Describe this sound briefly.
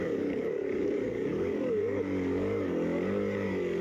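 Trail motorcycle engine running under way, close to the microphone, its revs rising and falling with the throttle.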